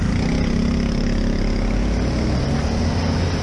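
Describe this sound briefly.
Busy city traffic at close range: lorry and car engines running, loud and steady.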